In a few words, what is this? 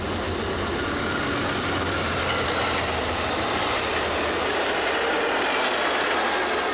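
train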